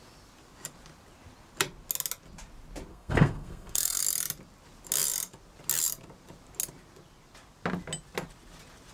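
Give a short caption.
A rusty benchtop lever metal shear being handled and dismantled.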